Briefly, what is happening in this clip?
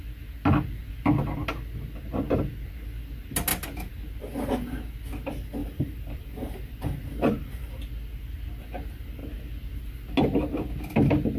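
Irregular small clicks, taps and scrapes of hand work at a metal electrical box as the bare copper ground wire is wrapped around a screw with needle-nose pliers.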